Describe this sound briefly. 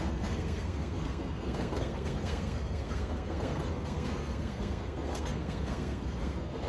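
New York City Subway R160A-1 train pulling out along elevated track and passing close by, a steady low rumble with wheels clattering over the rail joints.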